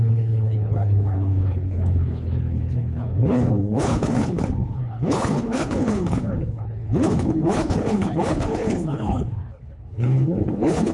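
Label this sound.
car engine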